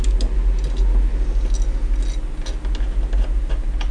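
Small screwdriver turning screws through the back of a graphics card's circuit board into its cooler, giving scattered light clicks and ticks, over a steady low hum.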